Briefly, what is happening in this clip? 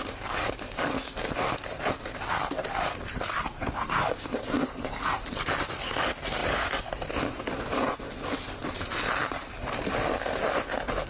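Chunks of freezer frost being bitten and chewed close to a clip-on microphone: a steady run of crisp crunches, one after another, with squeaky, packed-ice bites.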